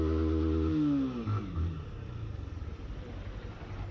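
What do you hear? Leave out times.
Honda 160 motorcycle's single-cylinder engine held at steady revs.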